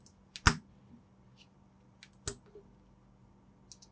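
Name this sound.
building bricks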